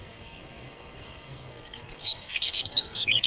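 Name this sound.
bird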